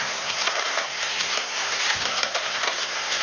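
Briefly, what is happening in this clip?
Many small plastic balls clattering and rolling through the tracks, spiral tubes and lifts of a running LEGO Great Ball Contraption. The clatter is a dense, continuous rattle of tiny clicks, with no pauses.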